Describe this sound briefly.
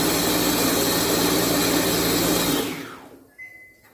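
Béaba Babycook baby-food maker's blender motor running steadily as it purées steamed apple and pear.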